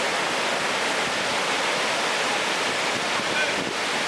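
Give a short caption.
Heavy storm surf breaking on a sandy beach: a loud, steady noise of waves.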